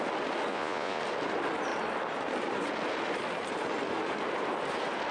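Loud, steady din of a crowd with a dense crackle of firecrackers running through it.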